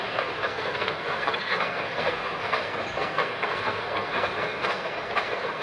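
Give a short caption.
Passenger train cars rolling steadily across a steel bridge, their wheels clicking over the rail joints.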